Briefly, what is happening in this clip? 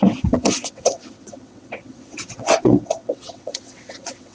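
Hands handling items and packaging: scattered rustling and small clicks.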